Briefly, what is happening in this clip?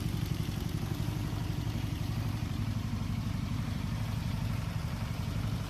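VW Polo 86C's 1.4 16V AFH four-cylinder engine on Keihin FCR41 flatslide carburettors idling steadily.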